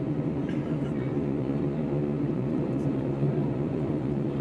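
Steady cabin drone inside an Airbus A321neo airliner, the low even noise of its engines and air heard from a passenger seat, with a few faint steady tones over it.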